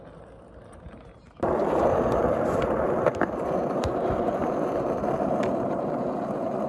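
Skateboard wheels rolling over rough asphalt: a loud, steady rumble that starts abruptly about one and a half seconds in. A few sharp knocks stand out from the rumble.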